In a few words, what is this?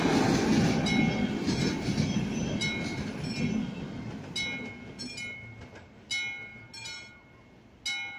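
crossing bell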